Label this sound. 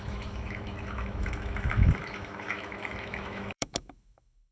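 pouring liquid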